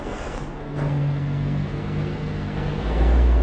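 A vehicle engine running with a steady hum that turns into a louder, deep rumble about three seconds in, after a short burst of noise at the start.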